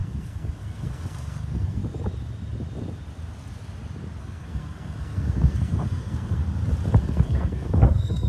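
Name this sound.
wind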